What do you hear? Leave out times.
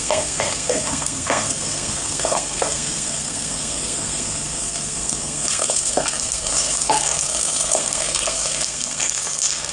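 Shallots, garlic, ginger and green chillies sizzling in hot coconut oil in a clay pot, with scattered knocks of a wooden spoon.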